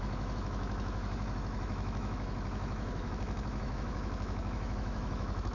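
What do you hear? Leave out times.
Farm tractor engine running steadily, just brought back to life after sitting unused for years.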